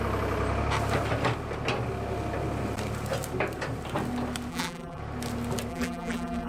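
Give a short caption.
Ford 555 backhoe's engine running steadily while its bucket and thumb grab and crush a pile of brush and dead branches.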